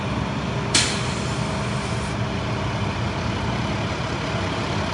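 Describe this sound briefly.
2010 International 7400 garbage truck's diesel engine idling steadily.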